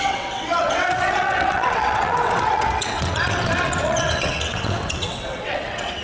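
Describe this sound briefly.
A basketball being dribbled and bounced on a hardwood gym floor during live play, amid players' and spectators' shouts.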